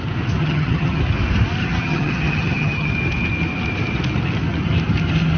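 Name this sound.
town ambience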